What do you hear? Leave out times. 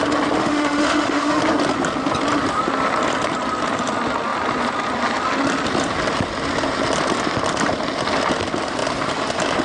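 Lectric XP 3.0 e-bike ridden over a rough, rocky trail: its 20-by-3-inch fat tyres crunch over gravel and the bike rattles and clatters without a break.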